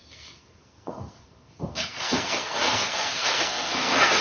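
Bubble-wrap packaging crinkling and rustling as a wrapped part is worked out of a polystyrene-lined box. A soft knock comes about a second in; the crackle starts about two seconds in and grows louder.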